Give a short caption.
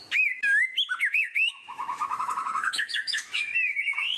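White-rumped shama singing: a loud, continuous run of varied whistled notes and chirps in quick phrases, with pitch glides up and down and hardly a pause.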